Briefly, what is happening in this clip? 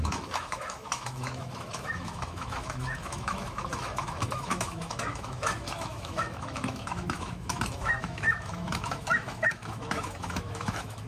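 Hooves of a group of horses clip-clopping on a concrete street as they walk, with voices in the background.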